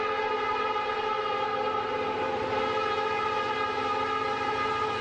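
Air horn of an EMD SD40-series freight locomotive held in one long, steady chord of several notes, sounded as the train approaches a road crossing.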